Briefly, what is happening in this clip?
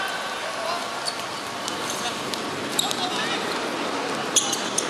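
Players calling out to each other during a five-a-side football game, with the thud of the ball being kicked and bouncing on the hard court every so often.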